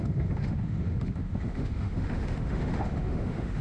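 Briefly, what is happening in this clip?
Mountain bike descending a rocky dirt trail, heard from the rider's camera.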